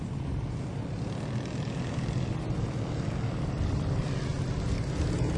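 Hummel UltraCruiser ultralight's engine and propeller droning steadily as the plane passes low overhead, growing a little louder near the end.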